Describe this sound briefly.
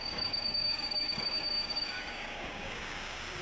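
Pt47 steam locomotive and its passenger train.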